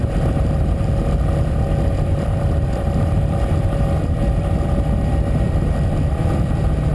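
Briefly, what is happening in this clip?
Yamaha Fazer 250's single-cylinder four-stroke engine running steadily at cruising speed, heard from the rider's position with heavy wind rush from riding at about 70 km/h.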